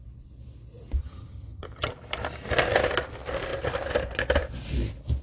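Plastic balls rattling and clicking round a three-tier cat track tower as a kitten bats them: a single click about a second in, then a busy run of quick rattles that stops shortly before the end.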